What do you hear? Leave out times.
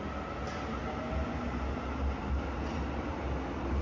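Korail Class 321000 electric multiple unit pulling out of an underground platform.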